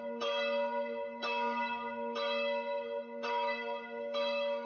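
A single church bell tolling, struck about once a second, every stroke on the same note, with a low hum ringing on continuously beneath the strikes.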